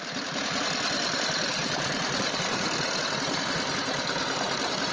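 The 1916 Traub's hand-built 76 cubic inch side-valve, twin-cam V-twin engine running as the motorcycle is ridden, a rapid, steady beat of firing pulses. The sound swells over the first second.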